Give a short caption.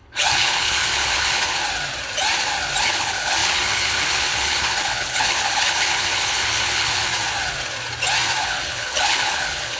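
Brushed electric motor and drivetrain of a 1/16-scale RC truggy running with its wheels spinning in the air, making a high whine.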